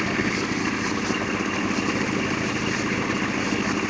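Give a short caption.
Water-well drilling rig running steadily, its drive motor and pump machinery making a constant mechanical drone with splashing and rattle from the drilling.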